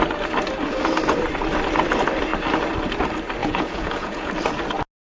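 Bicycle rolling down a gravel track: the tyres crunch over loose stones with a run of small irregular clicks and rattles. It cuts off suddenly near the end.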